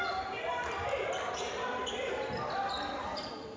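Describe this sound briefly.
Basketball bouncing on a gym floor during play, amid a crowd's overlapping voices and shouts in a large, echoing gymnasium.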